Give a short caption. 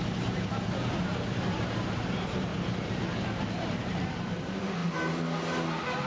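Classic sports-car engines running at low speed in a narrow street.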